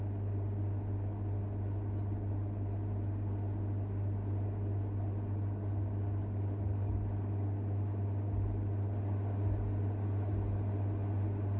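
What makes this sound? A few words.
electrical hum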